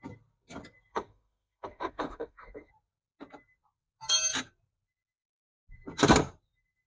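Metal tools and the power window regulator knocking inside a car door shell as the regulator is unbolted: a run of short taps and clicks, then a ringing metallic clink about four seconds in and a loud, deep clunk about two seconds later.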